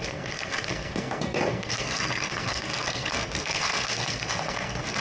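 Plastic parcel wrapping crinkling and crackling as it is cut open with scissors and pulled apart by hand. The crackles are scattered and small, with a louder one about one and a half seconds in.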